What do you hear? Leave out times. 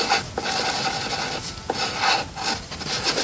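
Pencils scratching and rubbing on paper during quick drawing, faint, with short pauses between strokes.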